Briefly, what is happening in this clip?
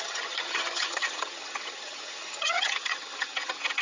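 Ratchet and socket undoing the handbrake mounting bolts: scattered clicks and knocks as the tool is fitted and worked.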